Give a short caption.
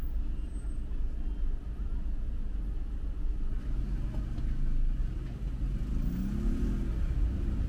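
City street traffic with a steady low rumble.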